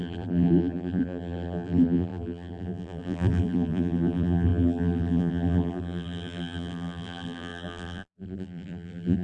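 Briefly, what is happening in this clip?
Scuba diver's exhaled bubbles from the regulator, heard underwater as low bubbling and gurgling.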